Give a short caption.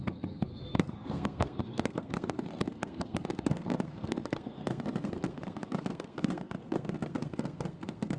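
Wide starmine fireworks barrage.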